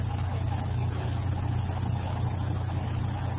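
A steady, faint low hum of background noise with no other sound.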